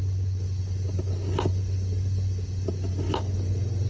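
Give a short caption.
Small kitchen knife cutting raw potatoes on a wooden chopping board.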